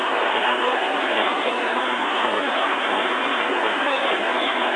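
Steady, even hiss of background noise with no change and no distinct events.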